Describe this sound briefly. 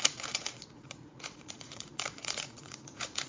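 GAN356 i Carry 2 smart 3x3 speedcube being turned fast by hand: flurries of sharp plastic clicks and clacks from the layer turns, broken by short pauses.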